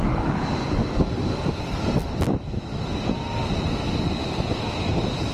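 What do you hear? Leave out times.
Single-engine jet noise from an F-35C's turbofan.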